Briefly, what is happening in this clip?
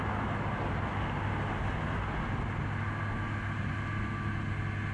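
Massey Ferguson 6480 tractor running steadily under load, with a low even engine hum, as it pulls a McHale baler picking up and baling hay.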